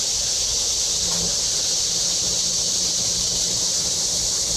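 Steady high-pitched drone of an insect chorus, with a faint low hum entering about a second in.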